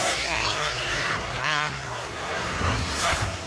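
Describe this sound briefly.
Several motocross bikes running on the track, their engine notes overlapping and rising and falling as the riders open and close the throttle.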